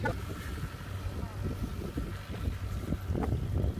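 Wind buffeting the microphone, a steady low rumble, with brief scraps of voices over it.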